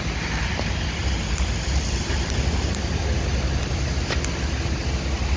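Low, steady rumble of background noise with a few faint clicks scattered through it.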